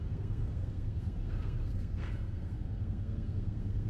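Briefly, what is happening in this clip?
Street traffic ambience.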